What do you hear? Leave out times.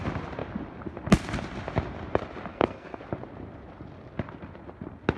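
Fireworks going off.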